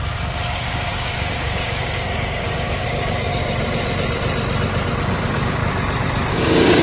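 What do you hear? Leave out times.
John Deere 3038E compact tractor's three-cylinder diesel engine running steadily.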